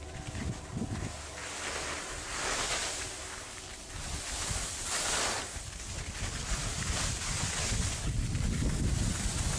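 Skis sliding and scraping over packed snow, a steady hiss that swells twice, about two and a half and five seconds in. Wind buffets the microphone, growing into a heavy rumble over the last couple of seconds as the skier picks up speed.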